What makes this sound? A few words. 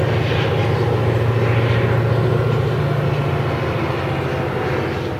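engine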